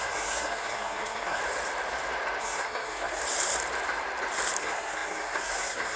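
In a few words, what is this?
footsteps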